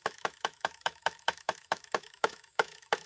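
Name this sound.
strikes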